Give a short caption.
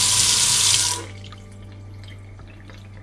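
A stainless pull-down kitchen faucet runs water in a steady stream into a stainless steel sink.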